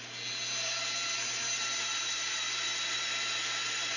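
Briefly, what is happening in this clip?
Bandsaw running with a steady motor hum while it rips a thin wooden strip.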